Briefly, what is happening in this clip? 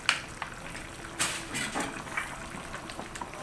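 Chicken curry with coconut milk simmering in a metal wok, a steady bubbling hiss, with scattered clinks and knocks of a metal ladle and utensils against the pan.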